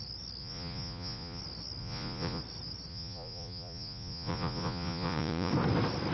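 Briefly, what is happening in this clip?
Crickets chirping steadily, a faint fast-pulsing high trill.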